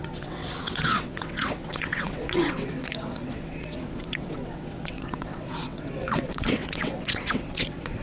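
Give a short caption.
Close-miked chewing of a crunchy snack: a run of sharp, crisp crunches and mouth sounds picked up by an earbud microphone held right at the mouth.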